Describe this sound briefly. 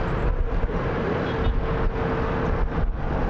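Airbus A320neo's CFM LEAP-1A turbofan engines at taxi idle as it rolls along the runway: a steady drone with a low rumble and a steady hum running through it.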